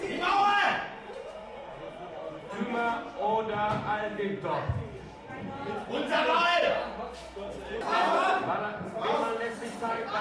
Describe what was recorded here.
Fans @ Zabo Eintracht. Last minute of the EM semifinal Germany vs. Turkey.